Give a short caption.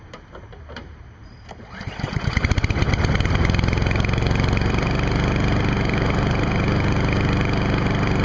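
A Kohler Courage XT-7 single-cylinder lawn mower engine starting by its repaired recoil pull starter. A couple of light clicks come first.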